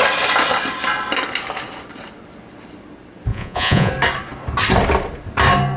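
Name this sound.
air fryer basket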